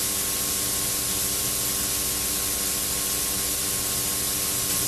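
Steady hiss with a faint low hum underneath, the background noise of a VHS tape transfer; no tapping or knocking is heard.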